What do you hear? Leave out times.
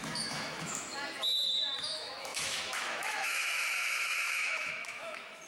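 Basketball bouncing on a gym's hardwood court during play, with players and spectators shouting, all echoing in the hall.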